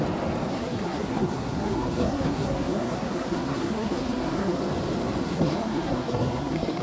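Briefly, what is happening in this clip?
Steady road and engine noise of a moving Mercedes-Benz car, heard from inside the cabin.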